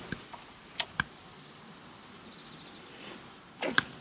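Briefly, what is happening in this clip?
Socket ratchet undoing a bolt.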